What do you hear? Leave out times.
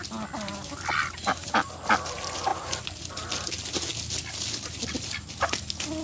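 Domestic chickens clucking on and off as a flock of chickens and ducks pecks at rice in dry leaf litter, with many short sharp taps and rustles from the pecking.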